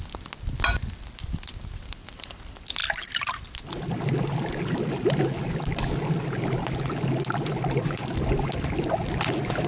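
Scattered clicks and a short crackle, then from about four seconds a continuous liquid sound with drips over a low hum, as water fills a black clay pot of crushed ice.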